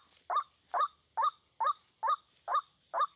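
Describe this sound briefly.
White-breasted waterhen lure call played from a speaker.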